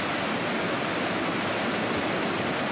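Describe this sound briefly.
Debris flow of muddy water and rock slurry running down a gully in morainic deposit, giving a loud, steady rushing noise with no distinct knocks standing out.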